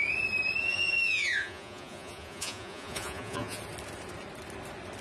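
A single long, high-pitched animal call: it rises, holds for about a second and a half, then falls away. Two light knocks follow about a second apart.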